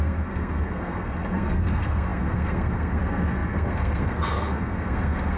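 Steady low rumble of a car heard from inside the cabin: engine and road noise.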